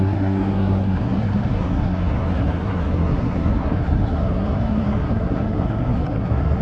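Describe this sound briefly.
BMW motorcycle riding in traffic: a steady engine drone under wind rushing over the microphone.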